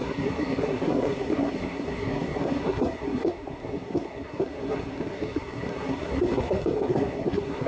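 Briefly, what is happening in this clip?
Passenger train coach running on the rails, heard from its open doorway: a steady rumble of the wheels with irregular clickety-clack knocks as they pass over rail joints.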